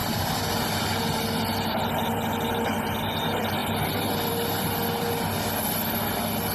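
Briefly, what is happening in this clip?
Hitachi hydraulic excavator's diesel engine running with a steady drone that swells and eases as the boom and bucket work, with a few sharp knocks.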